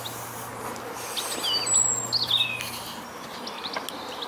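Songbirds chirping, a cluster of short high calls busiest about two seconds in, over a steady background hiss with a few faint clicks. The sound drops out briefly near the end.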